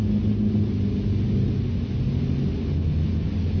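Steady low hum and rumble with a faint hiss over it, unchanging throughout.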